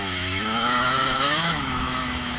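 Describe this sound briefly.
Off-road racing motorcycle engine, heard up close, revving up and falling back again and again as the rider accelerates and backs off through the course, with several loud rushes of noise along the way.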